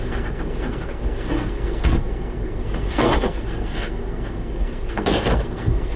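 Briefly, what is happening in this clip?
Handling noise on a tabletop: a few knocks and bumps as things are set down and moved.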